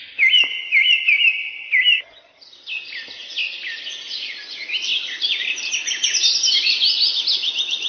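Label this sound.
birds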